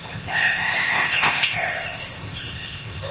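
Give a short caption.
Several animal calls, each with a falling pitch.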